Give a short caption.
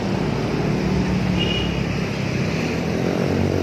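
Busy road traffic: the engines of passing vehicles running, with a steady rumble of road noise.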